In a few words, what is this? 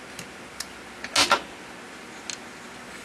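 toy noodle press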